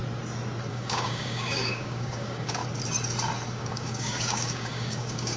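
Irregular creaks, clicks and crackles from about a second in, over a steady low hum, from a film soundtrack played on a TV and heard through its speaker.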